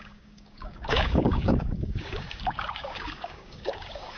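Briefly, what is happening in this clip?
Shallow water splashing and sloshing in irregular bursts, with small drips and trickles between them and wind now and then rumbling on the microphone.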